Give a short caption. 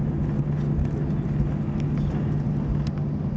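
Airbus A319 jet engines running at taxi power, heard inside the cabin over the wing: a steady loud hum with a strong low drone. A few faint clicks sound over it.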